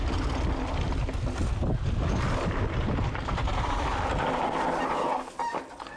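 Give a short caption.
Wind buffeting the microphone of a chest-mounted camera on a moving mountain bike, with knocks and rattles from the bike as it rolls over grass and paving slabs.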